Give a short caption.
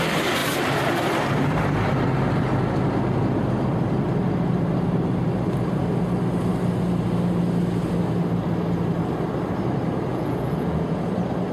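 Heavy diesel truck engines running steadily, with a low engine hum throughout.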